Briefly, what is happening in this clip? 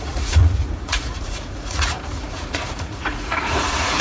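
Handling of a thick paper journal against a leather notebook cover: scattered soft taps and clicks.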